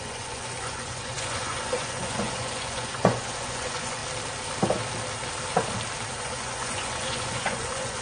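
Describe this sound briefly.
Cauliflower florets and snow peas steaming in a stainless steel pan: a faint steady sizzle, with a few sharp pops scattered through.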